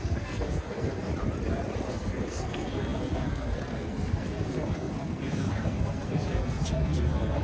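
Busy city street ambience: a steady rumble of traffic with people talking indistinctly nearby.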